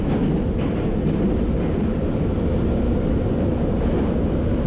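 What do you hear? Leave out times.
Metro car running noise heard inside the car as the train pulls out and runs into the tunnel.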